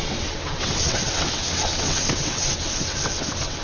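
Chalk writing on a blackboard: a series of short scratching strokes as the chalk is drawn across the board.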